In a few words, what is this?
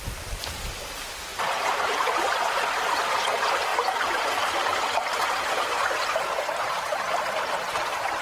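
stream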